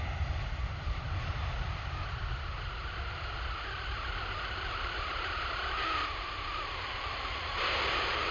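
Twin jet engines of an Airbus A318 at takeoff thrust as it lifts off and climbs away: a steady low rumble with a whine above it. A brief hiss about seven and a half seconds in.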